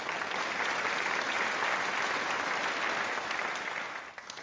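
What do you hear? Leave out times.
Crowd applause, dense steady clapping.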